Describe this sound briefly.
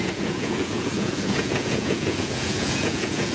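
A freight train of GATX open hopper cars rolling past close by, its steel wheels clacking over the rail joints in a steady clickety-clack.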